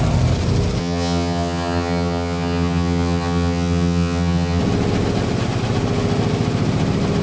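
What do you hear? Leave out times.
Treadmill motor and belt running with a steady, low mechanical hum.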